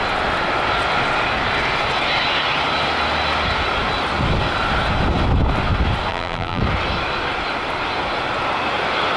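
Emirates Airbus A380's turbines running at low power with a steady whine, as the airliner is pushed back by a tug. A few low rumbling swells come in the second half.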